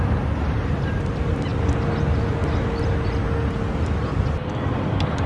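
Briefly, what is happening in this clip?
Outdoor golf-course ambience.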